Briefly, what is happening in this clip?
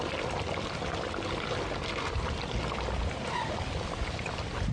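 Chicken curry bubbling in a large aluminium pot while a ladle stirs the onions, potatoes and chicken through it.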